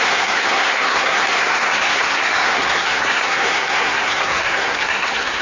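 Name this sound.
audience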